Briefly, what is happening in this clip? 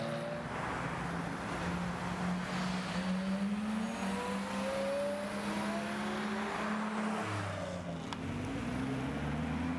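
Supercar engines revving hard as the cars accelerate away one after another, the pitch climbing and dropping back through the gear changes.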